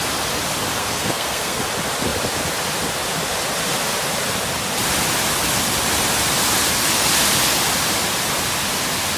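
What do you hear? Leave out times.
Storm waves breaking on Lake Superior's shore in strong wind.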